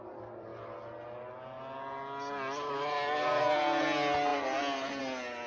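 A racing motorcycle at full speed passes the grandstand. Its engine note builds to a peak about three seconds in, climbing in pitch with quick wavers, then drops in pitch and fades as it goes by.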